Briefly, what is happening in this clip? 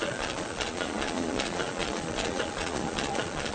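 Steady hiss of steam from a line of standing steam rollers in steam, with many light irregular clicks and ticks over it.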